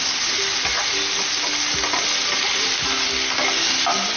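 Chopped onions frying in hot oil in a metal kadhai: a steady sizzle. A metal spatula scrapes and taps against the pan as they are stirred, most sharply about four seconds in.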